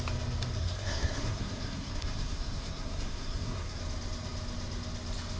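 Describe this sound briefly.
A steady low mechanical hum.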